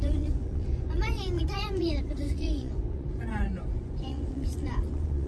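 Steady low road and engine rumble inside a moving car's cabin, with people's voices talking over it in short bursts.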